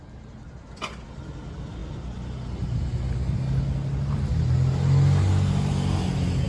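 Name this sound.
car engine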